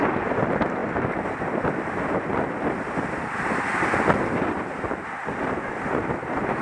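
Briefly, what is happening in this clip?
Wind rushing over a helmet camera's microphone while riding at speed in a bunched road-race field: a steady rush with a few brief louder gusts.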